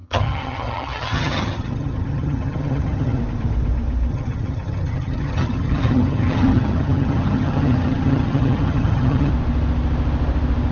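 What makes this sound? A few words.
truck engine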